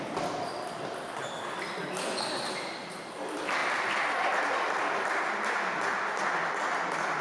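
Table tennis balls clicking on tables and bats in a sports hall, over a steady din of the hall that grows louder about three and a half seconds in.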